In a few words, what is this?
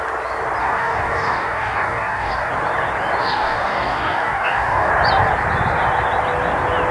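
road traffic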